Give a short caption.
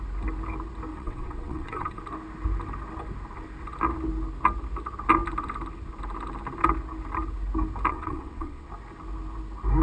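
Low wind rumble on a mast-top camera.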